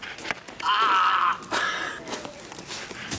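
A person's high-pitched wavering squeal, lasting about half a second and starting about half a second in, with a fainter echo of it just after. A sharp click comes just before it and a few short scuffs near the end.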